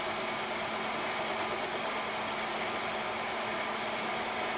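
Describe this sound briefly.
A machine starts abruptly and runs steadily at one speed, with a constant hum under a dense mechanical rattle.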